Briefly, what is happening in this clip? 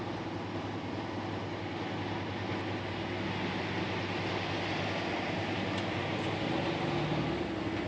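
2006 Peterbilt 379's diesel engine pulling under light load, heard inside the cab.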